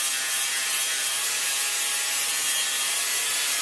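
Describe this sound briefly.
Angle grinder grinding down fresh welds on a wood stove's body to smooth them: a steady grind of the spinning disc against the metal.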